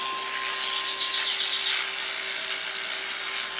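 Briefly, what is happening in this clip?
Electric toothbrush running with a steady hum as it brushes a dog's teeth.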